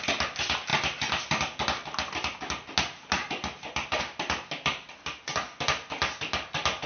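Children's feet and a football slapping and tapping on a concrete floor: a rapid, uneven run of sharp taps, several a second.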